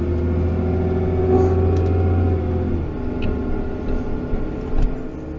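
Pickup truck driving slowly, heard from inside the cab: a steady low engine hum with road noise, the hum falling away about two and a half seconds in.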